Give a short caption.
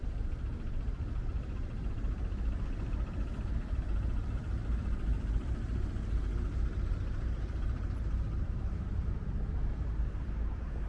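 Steady city street traffic: a continuous low rumble of cars and buses passing.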